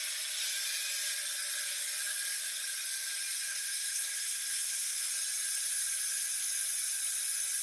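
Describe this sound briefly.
Compressed air hissing out of a locomotive's 6BL automatic brake valve exhaust during a service brake application.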